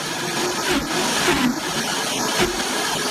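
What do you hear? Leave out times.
Vitamix blender motor running at high speed, blending pineapple rinds, orange peels and fruit cores into a thick sludge; its pitch wavers as chunks load the blades and a tamper pushes them down.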